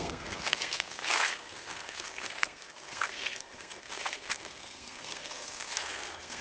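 Irregular footsteps and rustling through grass and dry fallen leaves, with short crackles and a louder rustle about a second in, as a person walks with small puppies running alongside.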